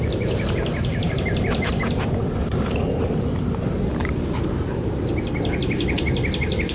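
A songbird singing a fast run of evenly repeated chirps, about eight a second: one run at the start lasting about two seconds, and another from about five seconds in. Under it a steady low outdoor background hum.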